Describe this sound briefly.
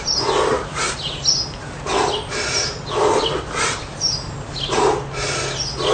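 A man's hard, rhythmic breathing.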